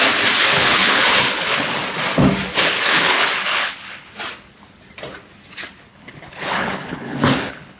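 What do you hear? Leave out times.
Thin paper wrapping being torn and crumpled off a cardboard box, with a long stretch of rustling and tearing.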